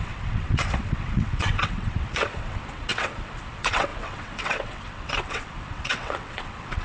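Hand digging tool striking stony soil over and over, a sharp clack with each blow, a little more than one blow a second.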